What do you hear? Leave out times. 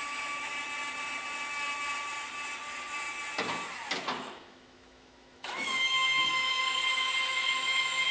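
Electric linear actuators whining as they drive a wheelchair ramp down.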